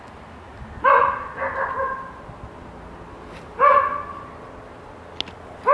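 A dog barking off-camera: three single barks, about two to three seconds apart. There is also a sharp click between the second and third barks.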